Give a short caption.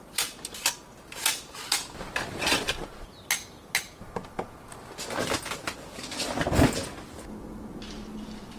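Rustling handling noises.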